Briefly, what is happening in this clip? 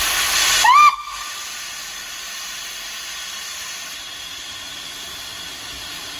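NER Class P3 (LNER J27) 0-6-0 steam locomotive hissing steam from its open cylinder drain cocks.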